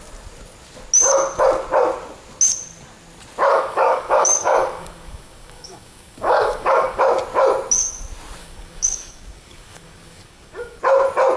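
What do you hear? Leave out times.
A dog barking in repeated bouts of several quick barks.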